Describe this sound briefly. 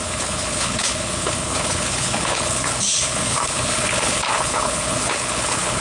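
Fire engine idling, with scattered knocks and clicks.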